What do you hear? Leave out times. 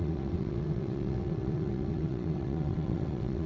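Boeing 777-200ER's General Electric GE90 turbofan engines running at climb thrust just after takeoff, heard inside the cabin beside the wing: a steady, even engine noise with a held mid-pitched tone running through it.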